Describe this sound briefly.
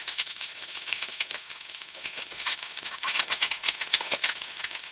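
Eggs frying in hot oil in a frying pan.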